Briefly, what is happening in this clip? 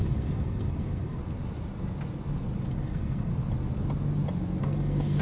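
Lincoln Nautilus SUV heard from inside the cabin as it pulls away and gathers speed: a low engine and road hum that grows steadily louder.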